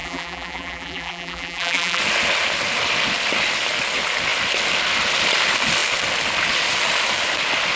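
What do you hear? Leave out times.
Meat frying in hot oil in a large wok-style pan, stirred with a metal spatula.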